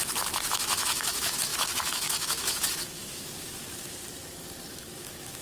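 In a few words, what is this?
matcha whisk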